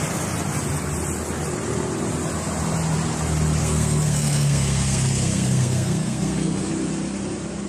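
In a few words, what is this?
vehicle engine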